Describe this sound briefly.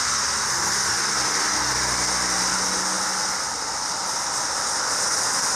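Car tyres hissing through wet slush on a snowy road as cars pass. It is a steady wet hiss.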